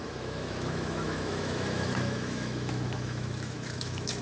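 A motor vehicle engine running steadily at a constant pitch, with a few light clicks about two seconds in and near the end.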